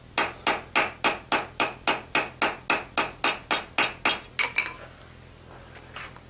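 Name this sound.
hammer on anvil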